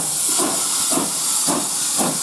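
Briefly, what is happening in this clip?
Great Western 0-6-0 tank steam locomotives pulling a passenger train away, with exhaust chuffing over steady steam hiss.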